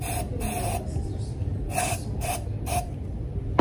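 Aerosol spray can hissing in several short bursts, about three quick sprays early on and three more around two to three seconds in, followed by a single sharp click near the end.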